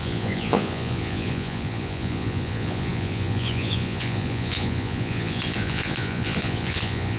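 Ratchet strap being cranked tight: a few sharp metallic clicks, then a quick run of about eight clicks near the middle, over a steady drone of insects.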